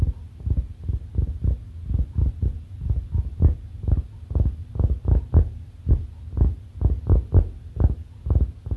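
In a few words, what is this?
finger tapping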